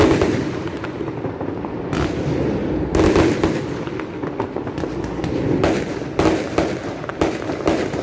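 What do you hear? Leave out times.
Fireworks exploding overhead.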